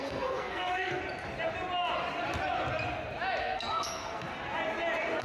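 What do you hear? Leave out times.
Basketball bouncing on a hardwood gym floor during a game, with spectators' and players' voices throughout, all echoing in a large gymnasium.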